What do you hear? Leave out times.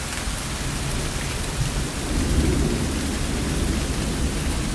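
Thunder rumbling low.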